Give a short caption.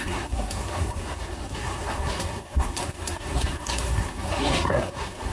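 Eating by hand: soft chewing and scattered small clicks and taps of fingers and rice on glass plates as biryani is mixed and scooped up.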